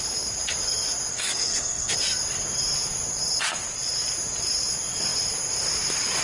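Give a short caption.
Steady high-pitched insect chorus.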